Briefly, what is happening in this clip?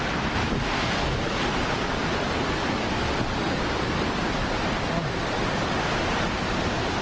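Steady, loud rush of water from a waterfall, an even roar with no let-up.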